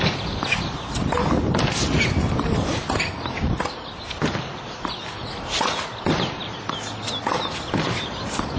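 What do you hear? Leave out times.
A tennis ball being hit over and over in practice.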